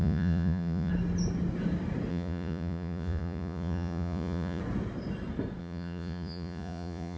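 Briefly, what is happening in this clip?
GO Transit bilevel commuter train rolling into a station platform and braking.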